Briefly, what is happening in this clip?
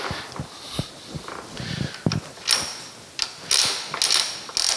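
Irregular sharp metal clicks and clinks from hands and a wrench working the cast-iron feed-works gears on an old metal planer's saddle.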